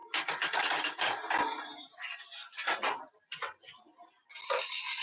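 Road bike drivetrain being shifted by hand: shifter clicks and the chain clattering as it moves onto the big chainring and smallest rear cog while the crank is turned. About four seconds in, a steady whirr of the chain and rear hub spinning as the crank is turned freely.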